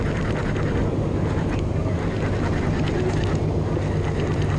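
Steady wind and ocean noise at an open sea pier, a constant low rumble, with faint light ticks scattered through it.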